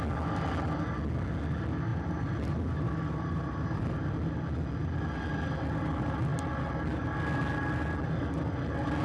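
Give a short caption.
Car engine running at track speed under heavy wind and road noise on a bumper-mounted microphone.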